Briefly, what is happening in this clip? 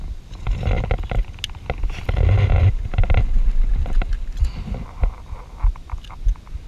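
Close handling noise as a caught largemouth bass is dealt with: rubbing, rustling and a few knocks, with an arm brushing over the camera and microphone.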